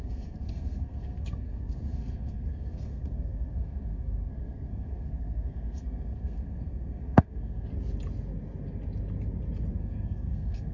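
Steady low rumble inside a car with the engine and air conditioning running, with a few faint small ticks and one sharp click about seven seconds in.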